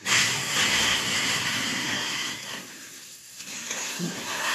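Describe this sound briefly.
Wide metal scraper blade scraping popcorn texture off a ceiling.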